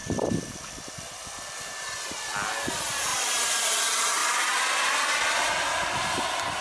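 Radio-controlled model airplane flying past overhead: its motor and propeller drone grows louder, peaks about halfway through and eases off, the pitch sweeping up and down as it passes and turns. A few short knocks near the start.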